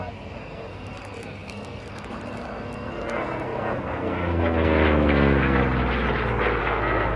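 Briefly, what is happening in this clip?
Vought F4U Corsair's 18-cylinder radial engine on a low, fast pass, rising to its loudest mid-way and dropping in pitch as the fighter goes by.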